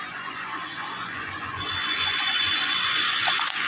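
Steady background hiss of room tone, rising slightly in the second half, with a faint high tone through the middle and two small clicks near the end.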